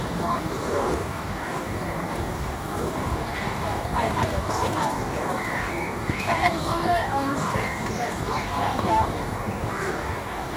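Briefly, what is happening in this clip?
Hoofbeats of a horse trotting on a sand arena surface, muffled and steady, with faint voices behind.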